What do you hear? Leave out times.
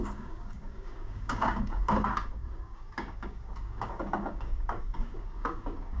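Irregular clicks, knocks and rubbing of hands working metal pipework inside an open gas boiler: the flow pipe being worked and pushed up into the bottom of the heat exchanger.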